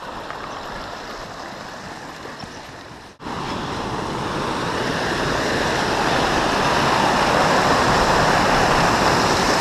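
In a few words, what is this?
stream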